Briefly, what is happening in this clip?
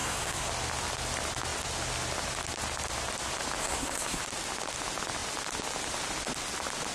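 Steady rain falling, with scattered sharp drops tapping close by.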